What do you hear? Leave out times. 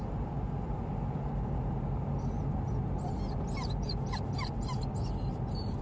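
A dog whining now and then inside a moving car over steady engine and road noise.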